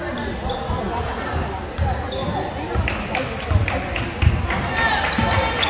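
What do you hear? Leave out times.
Indoor basketball game: the ball being dribbled and bounced on the hardwood court, with sneakers squeaking as players run and cut, over chatter from spectators.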